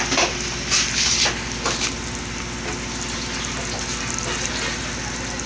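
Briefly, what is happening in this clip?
Pot of chicken tinola broth boiling hard, bubbling steadily.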